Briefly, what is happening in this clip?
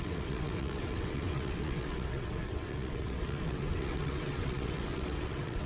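Scania K230UB bus's ZF Ecomat IV 6HP504C automatic gearbox and Scania DC09 engine running under way, heard through an open floor hatch as a steady, loud mechanical drone.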